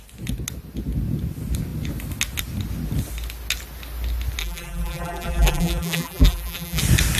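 A Pomeranian scratching itself: scratchy rustling of paw through fur and against a quilted blanket, with scattered light clicks, busiest in the second half.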